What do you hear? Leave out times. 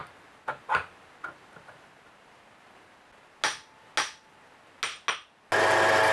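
A few sharp clicks and knocks.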